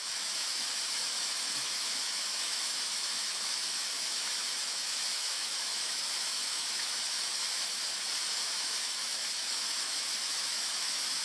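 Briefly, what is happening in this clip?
Waterfall spilling down a steep rock face into a boulder-strewn creek bed.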